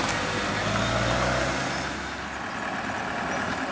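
A vehicle engine idling steadily, fading after about two seconds.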